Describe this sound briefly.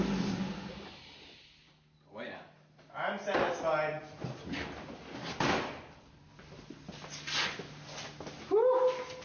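Saab V4 engine running on starting fluid sprayed into its carburettor, with a quick, uneven pulsing.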